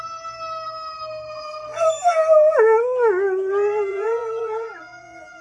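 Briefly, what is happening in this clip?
Cat yowling, played back from a video.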